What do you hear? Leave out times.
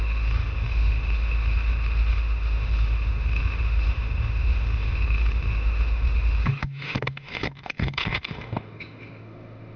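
Snowcat engine and tracks running loudly and steadily, heard close up from the cab side.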